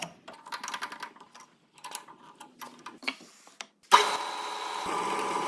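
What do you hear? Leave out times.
Scattered clicks and knocks of hole-saw parts being handled and fitted onto a quick-change Snap-Lock arbor.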